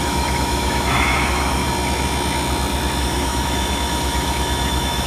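Manitowoc Indigo ice machine running steadily just after restart, in its ice-making mode: a steady low hum with a faint high tone.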